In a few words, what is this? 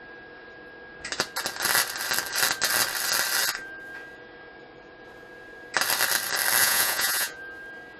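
welder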